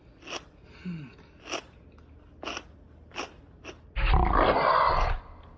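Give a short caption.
Someone eating from a plastic bowl: a few sharp clicks of utensil and mouth while chewing.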